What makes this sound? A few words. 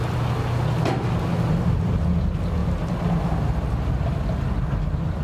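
truck engine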